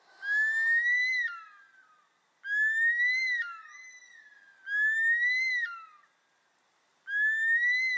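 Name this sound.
stone-curlew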